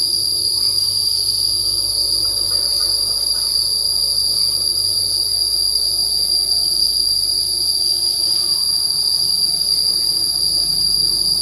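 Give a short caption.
Steady, high-pitched insect chorus from crickets or cicadas, droning without a break.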